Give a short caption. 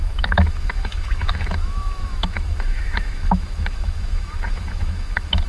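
Sea water lapping and splashing against a camera held at the water surface: many scattered sharp splash clicks over a low steady rumble.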